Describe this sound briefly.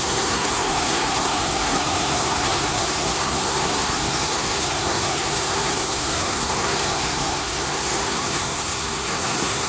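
Jinhengli PC 5065 plastic crusher (granulator) running steadily, with a loud, even noise and a faint low hum from its rotor and motor.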